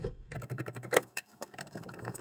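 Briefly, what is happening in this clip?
A steel breaker-panel cover being taken off by hand. A run of small clicks and metal rattles comes as the cover screws are backed out with a screwdriver.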